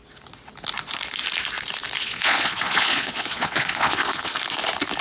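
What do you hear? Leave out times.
A foil Topps Chrome trading-card pack being torn open and crinkled by hand. A few light handling clicks come first.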